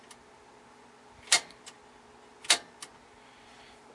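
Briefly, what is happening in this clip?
Front-panel rotary switch of a 1949 Hallicrafters T-54 television clicking through its detent positions as it is turned by hand.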